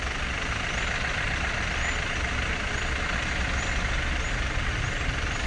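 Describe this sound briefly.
Steady rumble and hiss of a vehicle engine running.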